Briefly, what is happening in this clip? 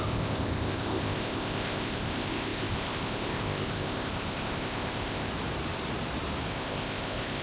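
Loud, steady rushing roar of a large waterfall.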